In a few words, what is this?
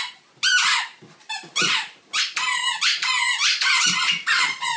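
squeaky toy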